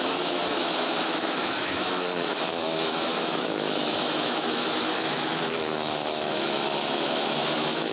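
Several motorcycle engines and a small car engine running hard as they circle the vertical wooden wall of a well-of-death drum. The engine notes waver up and down continuously and overlap.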